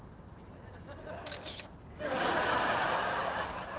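A camera shutter clicks about one and a half seconds in, the photo going off on its self-timer. Then a studio audience laughs loudly to the end.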